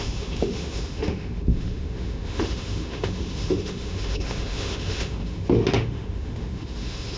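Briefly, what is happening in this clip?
Clear plastic packaging crinkling and rustling as lathe parts are unwrapped, with a few sharp knocks of parts being handled and set down.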